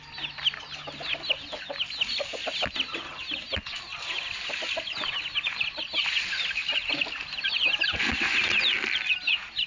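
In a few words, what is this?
chicken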